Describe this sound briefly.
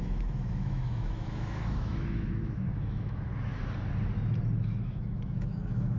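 Ford Mustang's engine and road noise heard from inside the cabin, running steadily with a low rumble while cruising in city traffic.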